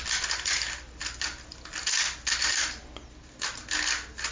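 Stickerless plastic 3x3 speed cube being turned by hand: quick runs of layer turns clacking in about three short bursts, with brief pauses between them.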